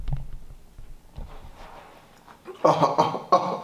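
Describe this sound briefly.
A chair being shifted and bumped.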